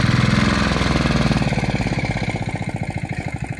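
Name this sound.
engine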